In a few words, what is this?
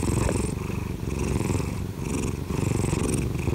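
cat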